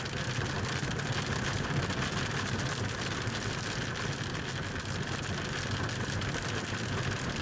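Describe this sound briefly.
Hail pelting a moving vehicle, a dense, steady rattle of countless small impacts over the low hum of the engine and tyres on the hail-covered road.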